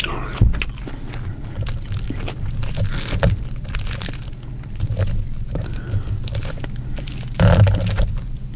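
Fingers pulling apart a whole deep-fried striped bass close to the microphone: the crisp fried skin and flesh crackle and tear in a run of small clicks, with louder cracks about half a second in, midway and near the end.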